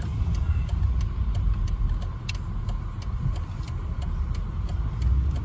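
Mercedes-Benz car driving slowly, heard from inside the cabin: a low engine and road rumble with a light, steady ticking about three times a second.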